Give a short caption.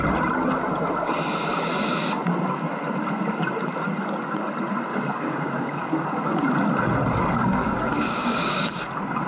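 Scuba diver breathing through a regulator underwater, heard over a steady underwater rush.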